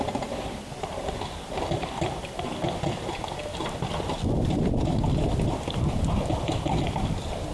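Footsteps on hard dry dirt with irregular knocks and rattles of carried gear. From about four and a half seconds in, a louder rubbing and rustling close to the microphone takes over.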